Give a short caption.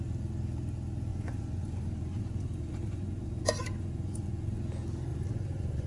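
Steady low engine hum, like an idling motor.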